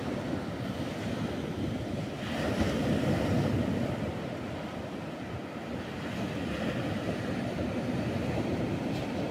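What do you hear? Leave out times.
Black Sea surf: small waves breaking and washing up a sandy beach in a steady rush.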